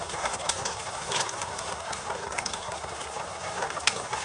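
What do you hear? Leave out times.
Fire in a fireplace crackling: frequent sharp pops and snaps over a steady rushing hiss.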